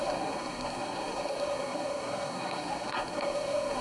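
Tram Titan tube CB base station receiving a quiet channel: a steady hum over light hiss, with a sharp click about three seconds in and a fainter one just after.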